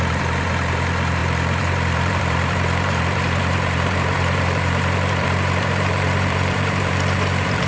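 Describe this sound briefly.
Heavy truck engine idling steadily, an even low drone that never changes speed.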